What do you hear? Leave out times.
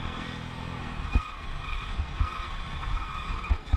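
Motocross bike engine revving up and down through the gears, its pitch climbing and dropping repeatedly, over heavy wind rumble and knocks on the microphone.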